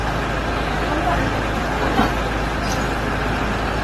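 Steady background hum and hiss, with one faint short sound about two seconds in.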